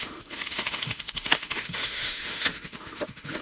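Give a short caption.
Tools and small parts clicking and knocking as they are picked up and handled.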